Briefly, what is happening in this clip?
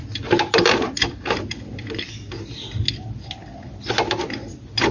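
Irregular metal clicks and light knocks from the bolts of a Perodua Myvi's oil filter housing being put back in by hand, coming in bunches with short pauses between.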